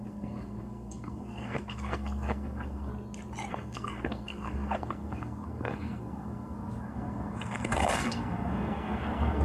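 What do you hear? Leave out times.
Close-up biting and crunching into a white, frosty block of ice, with sharp crackling crunches throughout.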